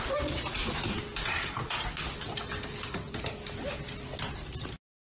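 A pug whimpering while it begs for food, with scattered clicks and taps. The sound cuts off suddenly about four and a half seconds in.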